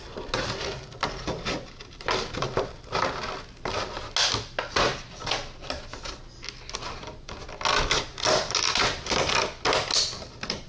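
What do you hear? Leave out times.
Plastic and card packaging being cut open and handled by hand: a run of irregular sharp clicks, snips and crackles.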